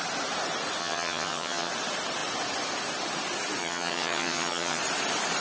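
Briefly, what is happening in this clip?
Waterfall rushing: a steady, even hiss of falling water that grows slightly louder over the stretch.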